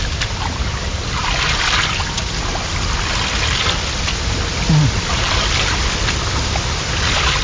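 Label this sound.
water splashing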